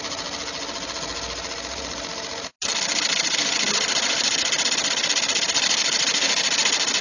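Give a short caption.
Fiber laser marking machine running while it engraves a copper PCB board.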